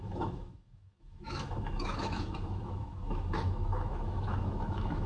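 Metal ladle stirring and scraping thick tomato masala in a metal kadai, with soft rubbing and small clicks, broken by a brief silent gap about half a second in.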